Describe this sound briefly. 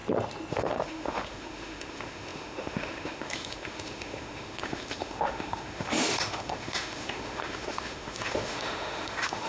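Close-miked eating of fufu and chicken by hand: chewing, lip smacks and mouth sounds, with scattered short clicks and smacks throughout.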